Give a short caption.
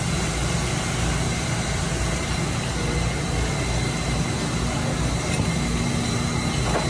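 Steady low mechanical hum with a few faint clicks of a knife working through a tuna head.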